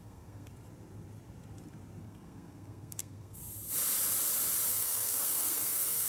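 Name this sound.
airbrush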